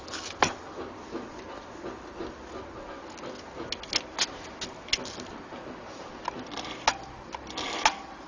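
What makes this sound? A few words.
sewing machine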